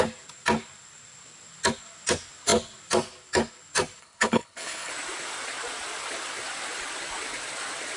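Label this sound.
machete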